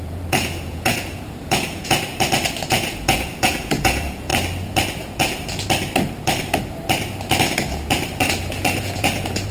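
Paintball markers firing across the field: a string of sharp pops, irregular, about two a second, some in quick pairs.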